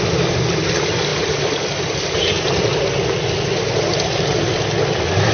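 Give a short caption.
Boat engine running steadily under wind buffeting the microphone and water rushing past the hull, heard from aboard a motorboat under way.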